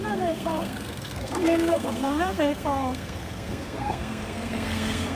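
A Toyota Tundra pickup's engine running low and steady as the truck is crept slowly into a parking space, under a person talking.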